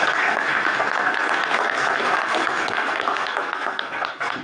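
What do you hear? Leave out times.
A room of people applauding.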